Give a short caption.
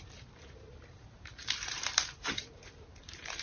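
Slime being stretched, squeezed and pressed by hand, including pink foam-bead slime (floam).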